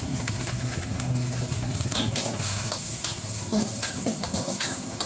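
Metal ladle scraping and knocking against a steel wok as fried rice is stir-fried and sizzles, the knocks coming in quick irregular runs. A steady low rumble runs underneath.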